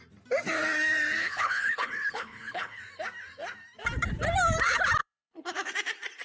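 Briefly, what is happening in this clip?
People laughing hard in repeated runs of short bursts.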